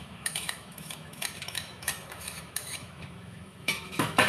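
A spoon tapping and scraping a small bowl to knock grated palm sugar into a steel pot, a run of light clicks. About four seconds in comes a louder scrape as the spoon drags across a metal tray.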